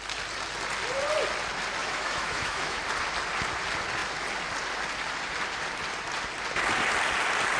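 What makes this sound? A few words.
audience applause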